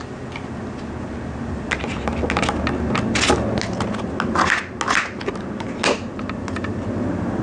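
Plastic gift card scraped across a metal nail stamping plate to clear off excess nail polish: a few taps and clicks, then several short, sharp scrapes in the middle, with a last click about six seconds in.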